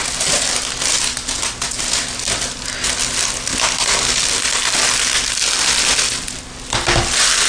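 Plastic shrink-wrap being torn and peeled off a DVD case, crinkling and crackling irregularly.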